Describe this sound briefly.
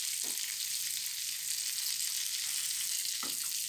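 Hot oil sizzling steadily around coated stuffed pomfret in a shallow frying pan, easing off slightly with the flame turned off. A few light knocks against the pan come as the fish are lifted out.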